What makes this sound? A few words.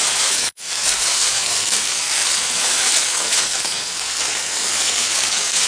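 hiss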